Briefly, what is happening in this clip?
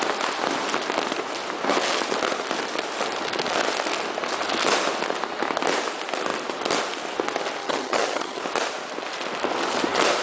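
A continuous barrage of fireworks and firecrackers: many overlapping bangs, pops and crackles with no pause.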